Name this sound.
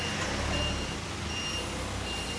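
forklift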